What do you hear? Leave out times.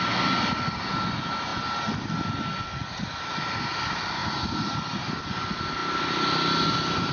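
Boeing 737 MAX 8's CFM LEAP-1B turbofan engines at low taxi power as the jet rolls toward the listener: a steady high whine over a rushing hum, growing louder as it nears.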